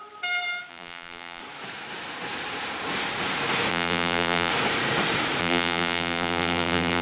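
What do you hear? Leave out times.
Long freight train hauled by two class 40 (EA) electric locomotives rolling across a steel truss railway bridge: continuous rumble and clatter of wheels.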